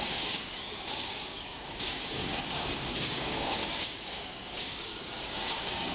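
Factory-floor din of a car body assembly line with its industrial robots working: a loud, steady machine noise that swells and dips every second or so, with faint high tones running through it.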